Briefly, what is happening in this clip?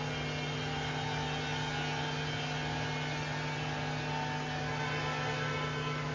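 Steady machine hum with a few held low tones, unchanging throughout.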